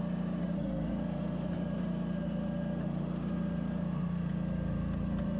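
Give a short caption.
Vanguard V-twin engine of a Bobcat 371 skid steer running at a steady speed as the machine drives, heard loud and close from the operator's seat.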